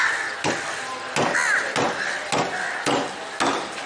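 Large curved knife striking a whole fish against a wooden chopping block in sharp, evenly spaced knocks, about one every 0.6 seconds.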